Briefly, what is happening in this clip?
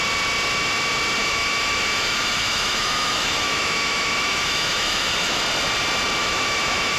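Blade 120 SR micro RC helicopter in flight, heard from a camera mounted on it: a steady electric motor and gear whine over the rush of the rotor, rising and dipping slightly in pitch with the throttle.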